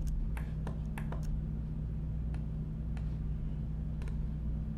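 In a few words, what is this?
computer keyboard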